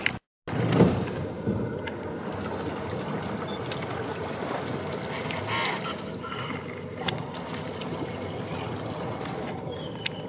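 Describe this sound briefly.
Steady low rumble and hiss of a boat on the river.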